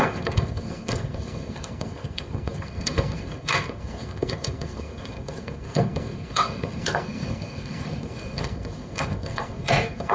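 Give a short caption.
Screwdriver turning the triangle-head screws back into a toaster's base plate.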